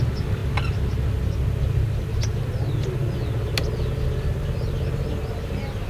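Small birds chirping repeatedly in short downward-sweeping notes, over a steady low rumble. A few sharp clicks of plastic toy bricks being pressed together stand out, the loudest about three and a half seconds in.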